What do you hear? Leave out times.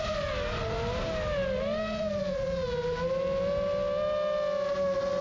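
Motors and propellers of an iFlight Chimera 7 Pro FPV quadcopter whining in flight, heard from the on-board camera.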